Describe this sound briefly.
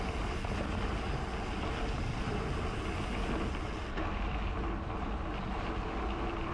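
Wind rushing over the microphone of a camera carried on a moving bicycle: a steady, fairly loud low rush.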